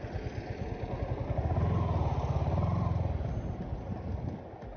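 Yamaha R15 sport bike's single-cylinder engine running while riding, with wind rush. The engine gets louder about two seconds in and eases back near the end.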